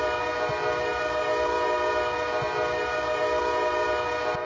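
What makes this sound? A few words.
goal horn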